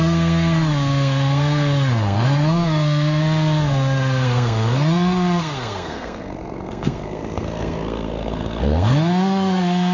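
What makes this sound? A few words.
chainsaw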